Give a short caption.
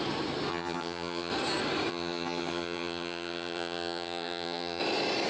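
1/14 scale RC tractor trucks driving past close by.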